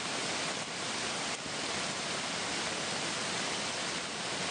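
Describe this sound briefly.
Rain falling steadily on bamboo forest and a thatched hut: a loud, even hiss with no let-up.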